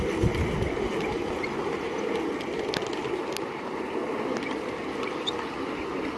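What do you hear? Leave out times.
Gauge 3 model train, a tender-driven electric Hall locomotive and coaches, rolling past on garden track: a steady rumble of wheels on rail with a few sharp clicks, easing off a little as it moves away.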